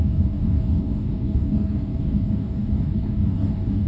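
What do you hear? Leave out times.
Airliner cabin noise heard from a passenger seat: the steady low rumble of the jet engines and air system as the plane taxis after landing.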